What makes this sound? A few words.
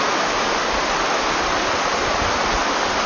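stream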